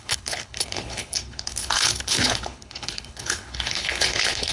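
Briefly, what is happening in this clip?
A foil trading-card booster pack wrapper being torn open across the top and crinkled in the hands: a dense run of sharp crackles.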